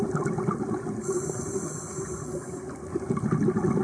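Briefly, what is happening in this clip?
Scuba divers breathing through regulators, heard underwater.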